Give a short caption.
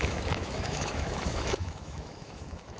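Wind and road rumble on a phone microphone carried on a moving bicycle.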